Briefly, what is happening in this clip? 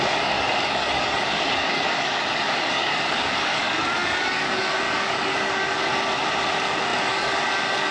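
Lockheed C-130H-30 Hercules's four Allison T56 turboprop engines running loud and steady as the aircraft taxis on the runway toward takeoff.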